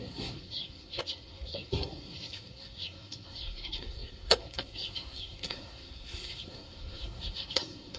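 Birds calling and clucking at scattered intervals, with a few sharp knocks; the loudest knock comes about halfway through.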